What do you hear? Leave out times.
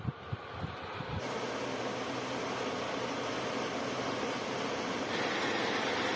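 Electric blower running.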